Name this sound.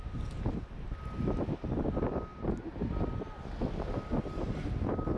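backup alarm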